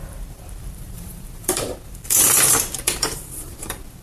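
Light handling noise at a craft work table: a few small clicks and, about two and a half seconds in, a brief rustling scrape as a modelling brush is put down and small cold-porcelain clay pieces are picked up.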